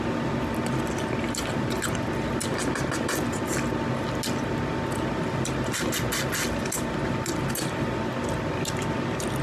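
Crab being eaten by hand: scattered small cracks, clicks and scrapes of crab shell being pulled apart, with some chewing, over a faint steady hum.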